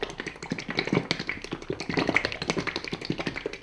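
A plastic squeeze bottle of Novus No. 2 fine scratch remover polish being shaken hard by hand, the liquid sloshing and clacking inside in a rapid, even rhythm.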